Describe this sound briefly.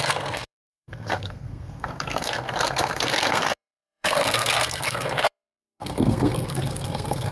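Freshwater clams being washed by hand in a basin: water sloshing and splashing, with the shells knocking together. It comes in four short stretches, each cut off abruptly.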